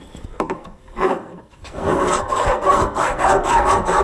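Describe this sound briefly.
Hand file scraping across copper wire inlaid in a walnut board, filing the wire down flush with the wood.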